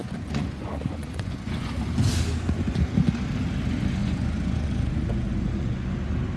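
Garbage truck's diesel engine running steadily, with a short hiss of its air brakes about two seconds in.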